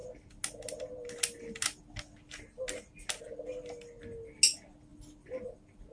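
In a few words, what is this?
dove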